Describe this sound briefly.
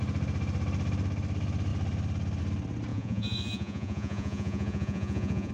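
Auto-rickshaw's small engine running as it drives through traffic, its note rising and falling with speed.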